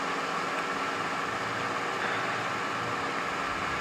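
Milking machine's vacuum pump running steadily, a constant hum with a hiss.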